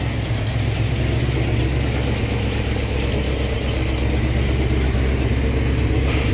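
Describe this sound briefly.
1987 Ford F250 4x4 pickup's engine idling steadily, a low even hum.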